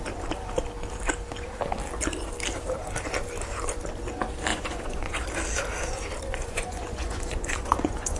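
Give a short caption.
Close-up chewing and biting of a spicy rice-noodle salad with fresh lettuce leaves, with crunching and many wet mouth clicks.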